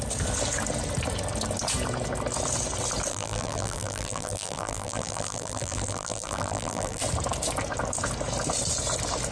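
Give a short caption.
Chicken biryani gravy boiling in an enamelled cast-iron Dutch oven, with bubbles bursting in many small, irregular pops over a steady bubbling.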